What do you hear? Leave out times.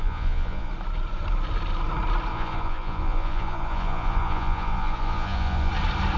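Honda Transalp 650 motorcycle's V-twin engine running steadily as the bike rides a rough gravel mountain track, with a low rumble throughout.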